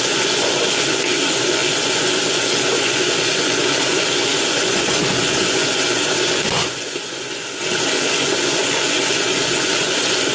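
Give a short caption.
Steady sizzling of food frying in a lidded frying pan.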